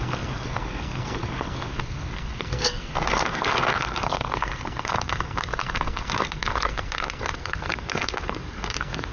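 Mountain House freeze-dried meal pouch crinkling and rustling as it is handled and opened. The crinkling starts about three seconds in and goes on in a dense run of sharp crackles.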